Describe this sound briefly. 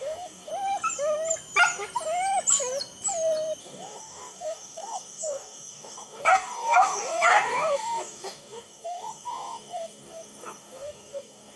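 Hunting dogs yelping and barking in repeated bursts of quick, sharp calls.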